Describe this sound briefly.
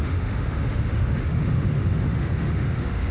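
Honda XRV750 Africa Twin's V-twin engine running as the motorcycle rides along.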